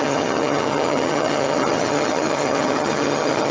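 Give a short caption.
Toolpost grinder's electric motor and wheel grinding the jaws of a Bison 12½-inch 3-jaw chuck turning in an Axelson engine lathe. The result is a steady hum with a couple of held tones under an even grinding hiss. The jaws are being ground true to take out their splay and runout.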